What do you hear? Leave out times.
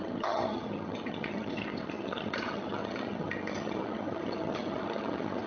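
Broth pouring in a thin stream from a stainless saucepan through a cheesecloth-lined sieve into a steel bowl, a faint steady trickle.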